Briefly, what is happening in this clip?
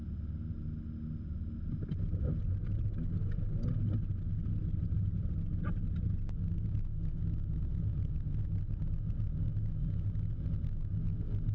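BMW M3 E30's four-cylinder engine running at low revs, heard from inside the cabin while the car rolls slowly.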